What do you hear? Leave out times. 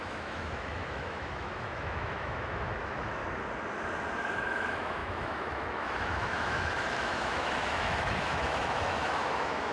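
Boeing 787-9 airliner's jet engines on a landing approach, a loud steady rush with a whine as it passes close by, easing off after touchdown.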